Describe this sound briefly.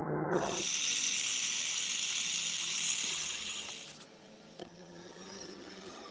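Toothbrush bristles scrubbing foamy cleaner into fabric car-seat upholstery.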